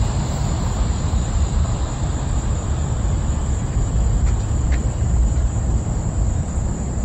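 Crickets chirping in a steady high trill over a low, uneven rumble.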